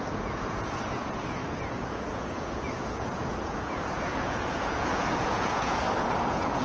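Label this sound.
traffic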